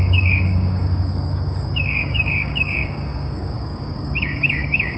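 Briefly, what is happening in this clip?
Northern mockingbird singing at night.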